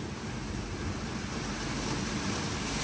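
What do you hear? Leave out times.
WashTec SoftCare2Pro rollover car wash running: a dense rush of water and washing noise over the steady hum of the machine's motors.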